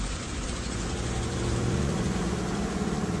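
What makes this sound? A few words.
airplane engine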